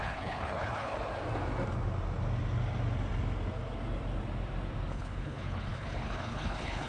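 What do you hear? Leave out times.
Convoy of heavy lorries driving past one after another at low speed, diesel engines running and tyres on the road, growing louder as each cab passes close.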